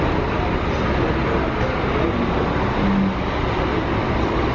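Bus terminal platform ambience: diesel bus engines running with a steady, even din, mixed with the voices of people around.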